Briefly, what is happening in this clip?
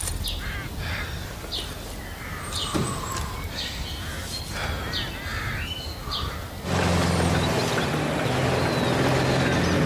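Birds giving repeated short calls over a low steady hum.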